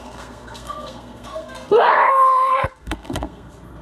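A child's high-pitched scream of about a second, rising at the start and then held on one note. A few sharp knocks follow right after.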